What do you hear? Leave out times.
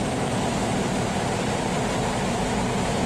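Steady running noise of a passenger train at speed, heard from inside the carriage: a constant rumble of the wheels on the rails and the car body, with no let-up or change.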